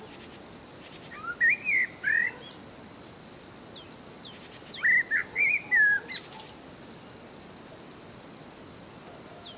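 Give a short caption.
Great tit calling.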